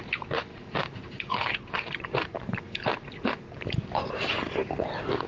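Close-up biting and chewing of a crumb-coated frozen ice pop: sharp crunches about two or three a second, with a longer crackling chew about four seconds in.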